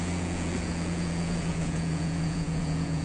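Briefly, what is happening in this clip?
Car engine and road noise heard from inside the cabin while driving. The engine note holds and climbs slightly as it pulls.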